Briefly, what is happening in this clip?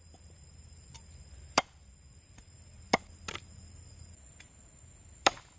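Meat cleaver chopping a snake into pieces on a round wooden chopping block.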